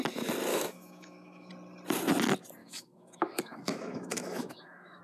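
Handling noise from a phone camera held close to a fish tank: a few sharp clicks and taps with short rustles, two near the start, a cluster about two seconds in, and two more around four seconds in.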